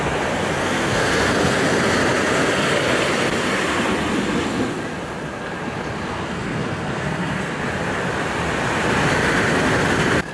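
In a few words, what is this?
ocean waves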